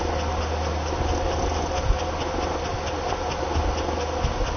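An insect in the long grass chirping in short, high, dry ticks, about four a second, keeping an even rhythm.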